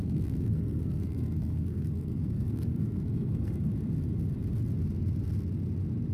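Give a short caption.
Boeing 737-800's CFM56-7B turbofan engines at takeoff thrust, a loud, steady low roar heard inside the cabin, through the takeoff roll and liftoff.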